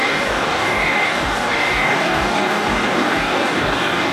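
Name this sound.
reversing beeper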